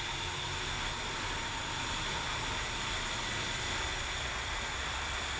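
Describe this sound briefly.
Motorcycle engine heard from the bike while it is ridden at speed, its revs rising and falling with throttle and gear changes, under a steady rush of wind on the microphone.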